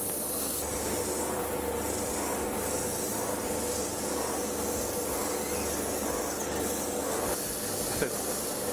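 JET JOSS-S oscillating spindle sander running while a rubber cleaning stick is pressed against its spinning abrasive sleeve: a steady rubbing hiss over the motor hum. The stick is clearing a sleeve clogged and glazed by burning.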